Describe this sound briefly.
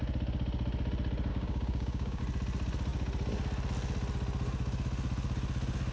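Dirt bike engine idling steadily while other trail bikes rev and ride past.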